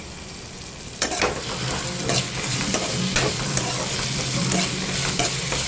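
Shallots and tomatoes frying in oil in a pan, stirred with a perforated steel spatula that scrapes and clacks against the pan, starting about a second in. A steady sizzle runs under the scraping.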